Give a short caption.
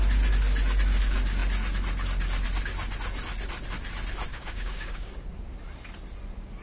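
Scratchy rubbing and handling of a polyurethane spray-foam can as it is readied for use.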